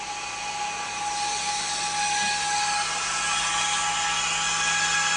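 Cooling fan on a 400 W 432 MHz power amplifier's heatsink running with a steady whir and several steady tones, getting gradually louder, while the amplifier is keyed down at full power. A higher steady tone drops out about halfway through.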